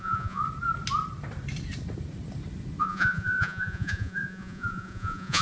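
A person whistling a tune in short notes, each starting with a small upward slide, in three phrases: one at the start, a higher one about two and a half seconds in, and a lower one after it. Several sharp clicks come over it, the loudest near the end.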